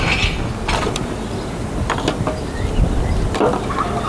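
Charcoal briquettes being set down by hand in a rusty steel mangal: a few separate sharp clicks and knocks, the loudest a little after three and a half seconds in.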